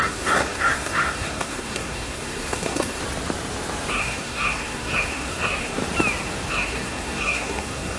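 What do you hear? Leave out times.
A bird calling outdoors.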